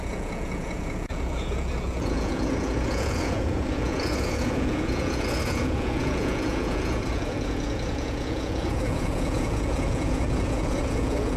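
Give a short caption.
Boat engine running with a steady low rumble.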